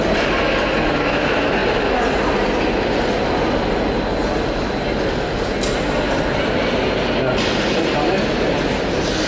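Indistinct murmur of voices echoing in an ice arena, over a steady background hum of the hall.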